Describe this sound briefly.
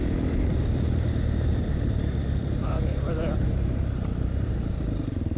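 Husqvarna dirt bike engine revving up and down with the throttle while riding rough single track.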